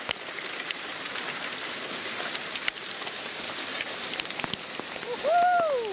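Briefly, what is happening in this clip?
Hail falling steadily and hitting pavement, lawn and a car, an even hiss dotted with many sharp clicks.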